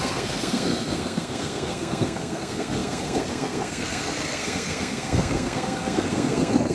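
Wind buffeting the microphone and the tyre rumbling on asphalt while riding a Gotway MSuper X electric unicycle, a steady low rush with a faint thin whine above it that gets a little louder about five seconds in.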